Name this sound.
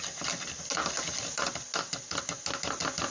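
stirring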